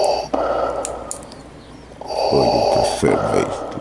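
A man's heavy, close-up breathing in long, slow breaths. The second breath, starting about two seconds in, carries a low voiced groan.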